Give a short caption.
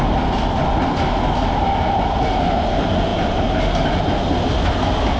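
Matterhorn Bobsleds roller-coaster sled running along its steel track, heard from on board: a loud, steady rumble of the wheels with faint repeated clicks.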